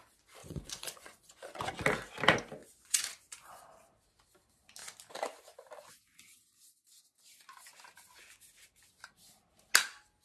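Handling noise from a handheld wireless microphone: rustling and small plastic clicks as its twist-off battery compartment is worked, with one sharp click, the loudest sound, about nine and a half seconds in.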